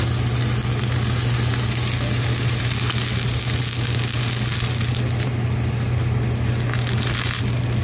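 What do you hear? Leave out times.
Green onions and pancake batter sizzling in hot oil in a frying pan while a green-onion pancake (pajeon) fries, with a few sharp clacks of a metal spatula against the pan.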